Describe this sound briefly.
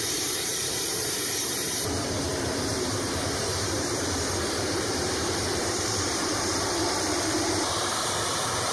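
A-10 Thunderbolt II's twin TF34 turbofan engines running on the ground, a steady loud jet rush and whine.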